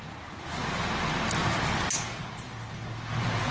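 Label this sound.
zip tie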